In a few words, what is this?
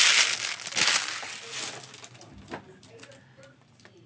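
card wrapper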